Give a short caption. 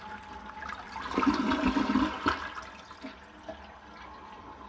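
A toilet flushing.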